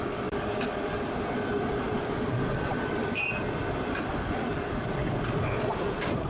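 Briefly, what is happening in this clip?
Large horizontal band sawmill running with a steady mechanical hum holding one tone.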